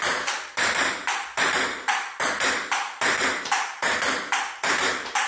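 Table tennis ball struck with a paddle against the folded-up half of a table tennis table, clicking off the paddle, the tabletop and the upright half in a steady rally. A loud click comes about every 0.8 s, with lighter clicks between.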